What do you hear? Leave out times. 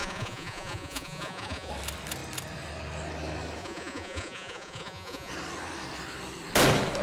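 Three gunshots.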